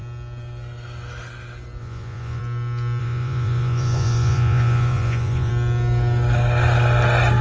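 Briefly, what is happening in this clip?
Wahl electric hair clippers running with a steady buzz as they shave a strip of hair off a man's head.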